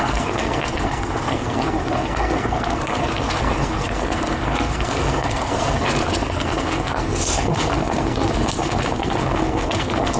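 Pot of meat stock with ground egusi melon seed added, bubbling at a boil with steady small pops and crackles. One sharper click about seven seconds in.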